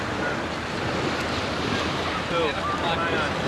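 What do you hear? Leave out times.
Steady wash of surf and wind buffeting the microphone, with faint voices now and then in the background.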